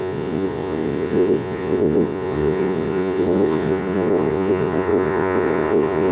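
Wildfire burning through pine trees: a steady rushing noise with several sharp cracks, played back through a television's speaker.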